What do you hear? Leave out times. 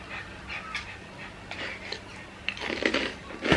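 Someone eating a chili rice cracker dipped in hummus.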